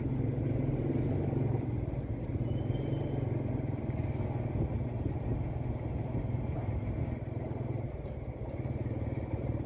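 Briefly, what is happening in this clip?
Steady engine drone of a vehicle moving through city street traffic.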